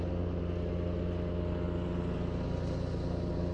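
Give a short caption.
Nova GTS1500 wood chipper's gasoline engine running steadily.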